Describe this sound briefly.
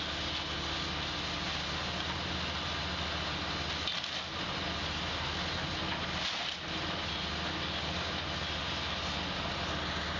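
Kobelco 200 excavator's diesel engine running steadily under load while its bucket tears into burnt wooden framing, with wood splintering and cracking throughout and a few sharper cracks.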